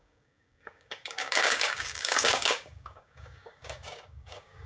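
Small clear plastic bag crinkling and rustling as spare action-figure heads are taken out of it, loudest about a second in, followed by a few small clicks.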